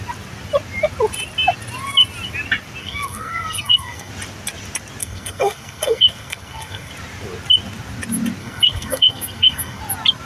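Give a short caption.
Francolins calling: scattered short chirps and falling notes.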